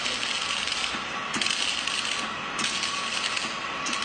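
Steady workshop noise from metalwork on a conveyor pulley, with a faint steady tone and repeated short knocks; a high hiss cuts in and out every second or so.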